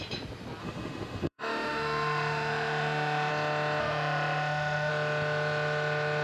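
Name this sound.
milling machine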